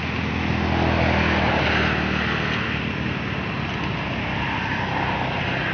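An engine running steadily, swelling a little about a second in and easing back after about two seconds.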